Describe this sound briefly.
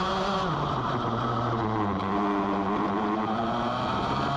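Vortex ROK GP 125cc two-stroke kart engine, heard onboard, revving hard as the kart laps the track.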